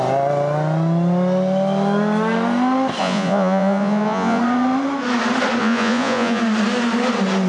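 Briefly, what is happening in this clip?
Rally cars driven hard through a tight corner one after another, their engines revving up and falling away with each gear change and lift, with tyre squeal.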